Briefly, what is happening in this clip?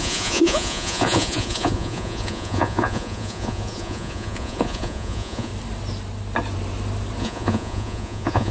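Wooden top bars of a top-bar beehive knocking and scraping together as they are pushed back into place to close the hive: a scattered series of light knocks at irregular intervals.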